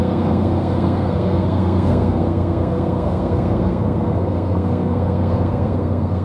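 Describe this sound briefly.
Steady low engine hum from a passing container ship, a drone of several low tones over a noisy background.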